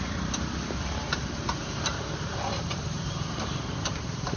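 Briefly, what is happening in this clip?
Metal spatula and ladle scraping and clinking against a wok as meat is stir-fried, in irregular sharp clicks over a steady low rumble.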